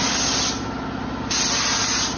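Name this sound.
spray gun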